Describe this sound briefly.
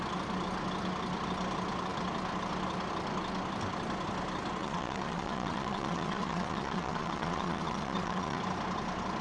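Kiha 55-type diesel railcar's underfloor diesel engine idling steadily.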